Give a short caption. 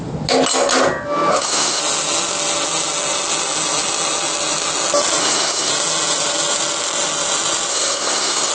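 Steel plates clinking on a steel table.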